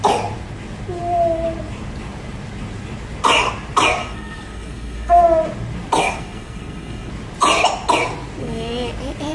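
Coughing: six short coughs, two of them coming in quick pairs, about three and a half and seven and a half seconds in. Brief high-pitched voice sounds fall between the coughs.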